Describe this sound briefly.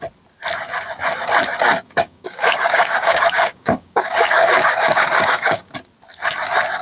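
Ripe palmyra palm fruit rubbed by hand against a perforated stainless-steel plate to squeeze its pulp through the holes.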